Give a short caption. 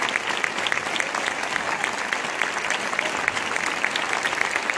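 Sustained applause from a concert audience and the seated band members, many hands clapping steadily without a break, with some sharper claps close by.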